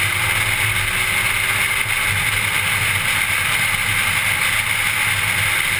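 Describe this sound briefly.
A car driving at speed, heard from inside the car: a steady loud drone of engine, tyre and wind noise.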